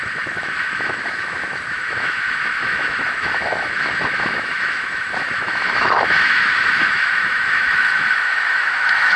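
Longboard wheels rolling steadily on asphalt, with faint clicks over the pavement and a louder bump about six seconds in.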